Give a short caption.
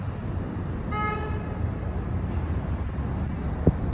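Steady low road rumble of a taxi cab driving through city traffic, heard from inside the cab.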